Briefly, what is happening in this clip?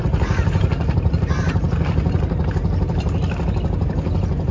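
A steady low engine-like hum in the background, with a few faint short higher sounds over it.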